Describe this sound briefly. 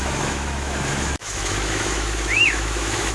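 Chao Phraya Express Boat's diesel engine running under way: a loud, steady drone with a rapid low throb, over the rush of the water in its wake.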